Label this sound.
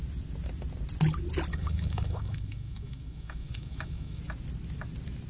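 knock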